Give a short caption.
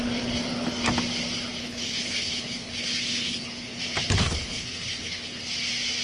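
Scattered clicks and knocks.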